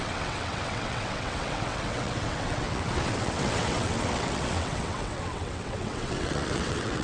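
Ocean surf: waves breaking and washing over the shore as a steady rush of water that swells to its loudest about halfway through, then eases.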